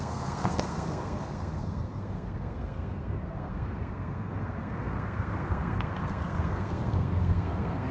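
Steady city traffic noise, with wind rumbling on the microphone.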